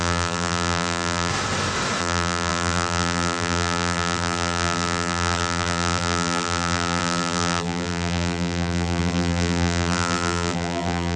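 Brother twin-needle industrial lockstitch sewing machine running steadily while topstitching a waistband, its motor whine over the hum of a garment factory floor. The whine drops away about two-thirds of the way through, coming back briefly near the end.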